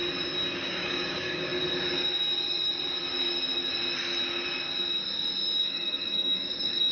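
BNSF freight train rolling past with its wheels squealing: steady high-pitched squeal tones over the noise of the moving cars.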